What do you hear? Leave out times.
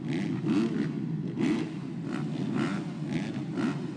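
A full line of motocross bikes at the starting gate, many engines revving at once with their pitches wavering up and down, held on the throttle while waiting for the gate to drop.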